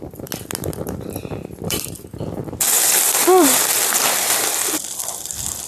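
Twigs crackling and popping as they burn in a Firebox folding wood stove, with sharp snaps; after about three seconds, hot dogs sizzle steadily on the stove's grill top. A short squeak about three and a half seconds in is the loudest sound.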